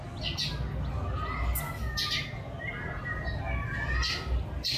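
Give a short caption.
Wild birds chirping.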